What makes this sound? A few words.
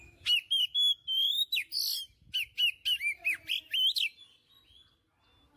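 magpie-robin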